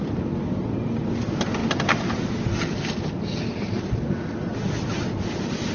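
Automatic car wash heard from inside the car: water spray spattering on the windscreen and body in irregular bursts from about one and a half seconds in, over a low steady machine noise.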